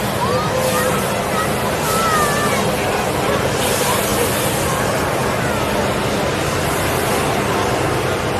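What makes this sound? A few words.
crowd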